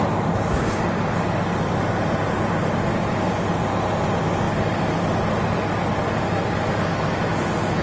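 Electric fan oven's fan running with a steady, even whirring, the oven door open and the oven hot. A single sharp click about a quarter of half a second in.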